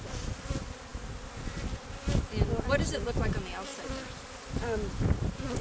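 Honey bees buzzing around an opened hive, with single bees' hums rising and falling as they fly close past the microphone.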